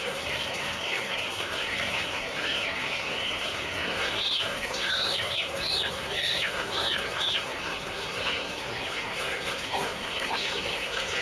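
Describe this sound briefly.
A large flock of white Novogen parent-stock chickens clucking and chirping.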